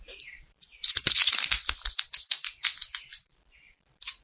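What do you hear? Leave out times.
Plastic wrapper of a lollipop being crinkled and peeled off close to the microphone, in two spells of dense crackling.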